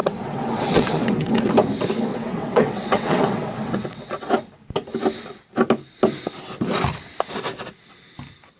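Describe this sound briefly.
Handling noise against a rusted car underbody: irregular rubbing, scraping and short knocks.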